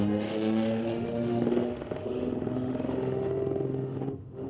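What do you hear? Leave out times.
Drag-racing car engine running at high revs with a rasping, slightly wavering pitch.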